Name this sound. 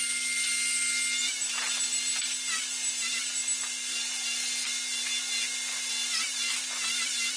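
crane hydraulics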